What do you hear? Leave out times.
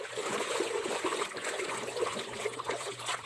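Water sloshing and splashing continuously as a plastic toy is scrubbed by hand in a basin of soapy water.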